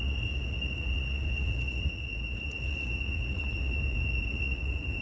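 Insects singing in one steady, unbroken high-pitched tone, over a low rumble.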